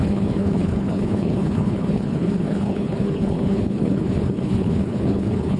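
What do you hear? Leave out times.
DJI Phantom 2 quadcopter's motors and propellers whirring, heard from the camera on board.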